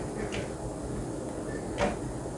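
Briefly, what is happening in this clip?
A few light knocks.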